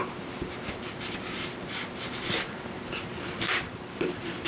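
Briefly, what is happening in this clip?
Irregular light clicks, taps and short scrapes of a craft blade and hand tools working green barley straws on a marble cutting board.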